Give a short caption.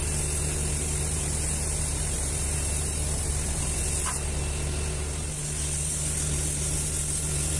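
Oxy-fuel cutting torch on a radius arm cutting a curve through steel plate: a steady loud hiss from the cutting jet, with a steady low hum underneath.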